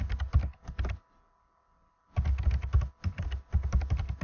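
Fast typing on a computer keyboard: a run of keystrokes, a pause of about a second, then another run.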